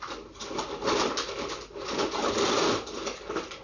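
European hornet rasping at the surface with its mandibles: irregular crackling and scraping in uneven surges, loudest about three seconds in.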